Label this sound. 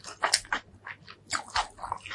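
eating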